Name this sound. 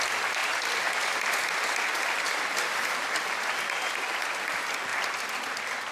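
applause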